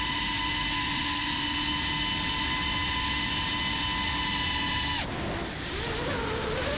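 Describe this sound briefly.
Cinelog 35 cinewhoop's brushless motors whining at a steady pitch under constant throttle.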